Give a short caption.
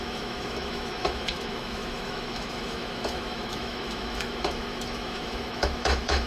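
Sliced onions sizzling in butter in a stainless steel pan, stirred with a wooden spatula that knocks against the pan now and then.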